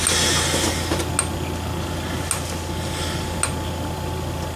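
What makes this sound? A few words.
strobe light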